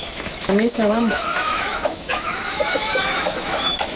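Chickens clucking faintly, with a short wavering call about a second in and softer calls after it.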